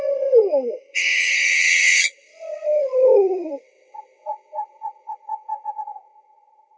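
Owl calls: a falling wail right at the start, a harsh hissing screech lasting about a second, and a second falling wail. These are followed by a rapid run of short hooting notes, about five a second, and a few scattered notes near the end.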